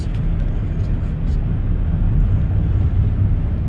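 Steady low rumble of a car moving along the road: tyre, engine and wind noise heard from inside the car.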